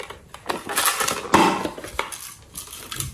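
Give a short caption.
Small plastic containers being handled, opened and set down, and glitter and sequins tipped out of a small clear plastic cup onto slime.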